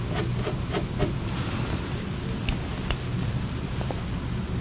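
A hand screwdriver turning thread-cutting fasteners into a sheet-metal heat shield on a fan motor's aluminium housing: faint scattered clicks and ticks of the screwdriver tip and metal parts, with a brief faint high squeak about one and a half seconds in.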